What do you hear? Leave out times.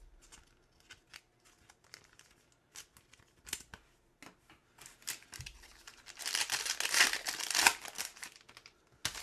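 A foil trading-card pack wrapper being torn open and crinkled.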